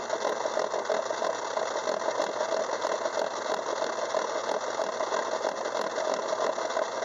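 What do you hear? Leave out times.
Craftsman 6-inch metal lathe running steadily, driving a 24-pitch 14.5° gear cutter.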